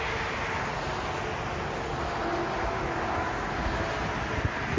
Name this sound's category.
Sound effects > Vehicles